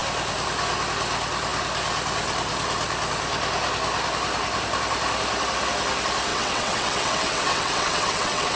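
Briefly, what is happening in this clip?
Truck-mounted band sawmill running steadily: its engine and band saw blade make a loud, even drone as sengon timber is fed through. The tone shifts slightly a few times.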